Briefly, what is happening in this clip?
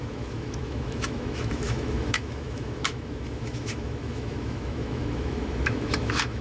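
Scattered small plastic clicks and rattles of AA batteries being taken out of and refitted in a plastic battery compartment, over a steady low hum.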